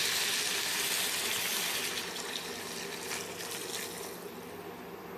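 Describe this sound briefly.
Water poured in a stream into a kadai of fried vegetables and spice masala, splashing into the pan.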